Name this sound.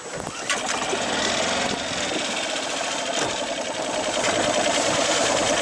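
motor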